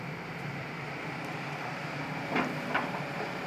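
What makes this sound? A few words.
excavator engine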